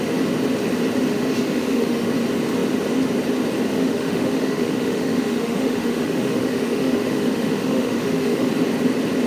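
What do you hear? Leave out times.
Steady mechanical hum with a constant hiss and a faint high whine, unchanging throughout, like a running ventilation fan or air conditioner.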